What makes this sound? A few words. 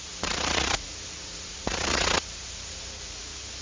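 tape noise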